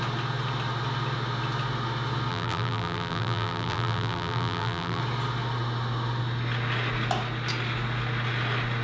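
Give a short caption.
A metalworking machine's electric motor running steadily with a strong, even low hum.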